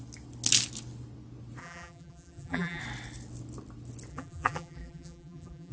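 Stone bead necklace being handled: light clicks and rustles as the beads knock together and brush the burlap display, the loudest clack about half a second in and a few more around four seconds in.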